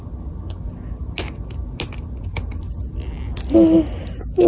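Sharp plastic clicks and small ticks from hands prying at the clear plastic part of a toy capsule, followed near the end by two short hums, the second the loudest.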